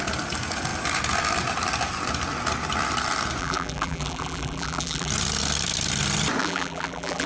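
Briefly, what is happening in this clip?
Skateboard wheels rolling on pavement and grinding along a concrete ledge, over steady street traffic noise.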